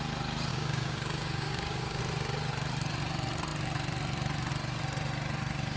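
RURIS 731K ACC power tiller engine running steadily while the tiller pulls a single plow through the soil.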